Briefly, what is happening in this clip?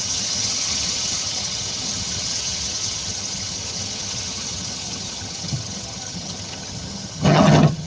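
Chicken livers and peppers sizzling as they fry in oil and ghee, stirred with a wooden spoon, with a few loud knocks.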